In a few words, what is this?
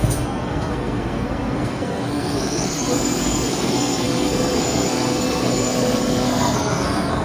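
CNC spindle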